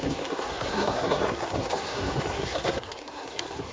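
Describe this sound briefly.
Sea water washing and splashing against breakwater rocks, with wind buffeting the microphone.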